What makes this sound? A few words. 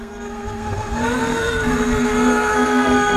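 model aircraft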